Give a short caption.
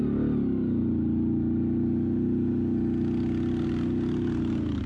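ATV engine running steadily.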